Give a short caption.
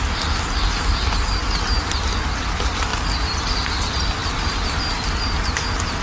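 Steady rain falling, with a low steady rumble underneath. Bursts of rapid, high chirping come and go several times through it.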